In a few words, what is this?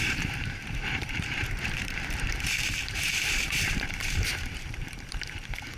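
skis in snow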